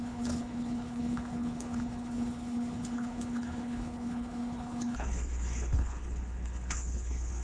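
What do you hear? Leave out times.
Steady electrical buzz of a transformer soldering gun switched on and heating, with a few sharp clicks.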